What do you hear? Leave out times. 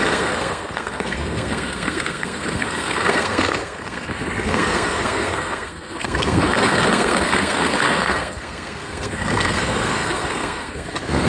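Wind rumbling on a phone's microphone and skis scraping over groomed snow while skiing downhill.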